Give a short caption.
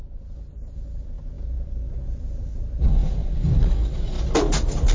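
Road vehicle rumble growing louder.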